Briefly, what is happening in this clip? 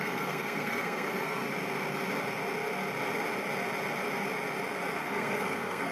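Small 8-ohm speaker playing the output of a PT2399 delay circuit boosted by an LM386 amplifier.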